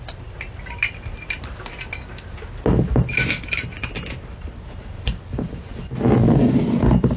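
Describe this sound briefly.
Glass swing-top bottle clinking.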